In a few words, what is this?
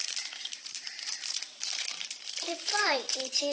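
plastic packet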